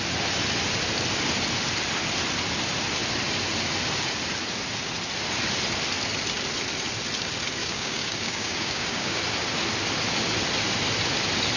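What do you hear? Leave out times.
Quartz sand sorting machinery running: a steady, even hiss like streaming sand or rain, with no distinct knocks or tones.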